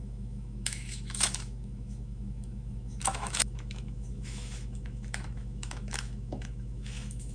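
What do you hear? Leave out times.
Scattered short rustles and small clicks, as of things being handled, over a steady low hum.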